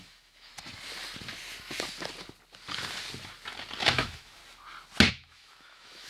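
Irregular knocks and rattles inside the upper deck of a moving double-decker bus, with two loud sharp thuds about three and a half and four and a half seconds in.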